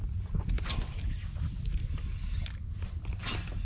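Steady low rumble of wind on the microphone, with a few sharp clicks from a fishing rod and reel being handled.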